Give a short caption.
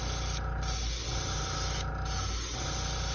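Gravity-feed airbrush spraying paint onto a crankbait lure in short passes.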